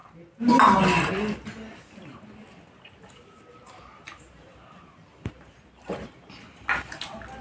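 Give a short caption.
Slurping sips from folded leaf cups, with small clinks of steel tumblers, in scattered short bursts.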